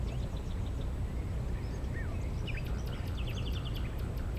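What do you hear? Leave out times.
Several wild birds calling at once, with short chirps and quick trills scattered throughout, over a steady low background rumble.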